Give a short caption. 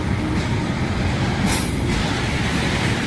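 Container freight wagons rolling past: a steady rumble with irregular clacks of wheels over rail joints, and a few short wheel squeals.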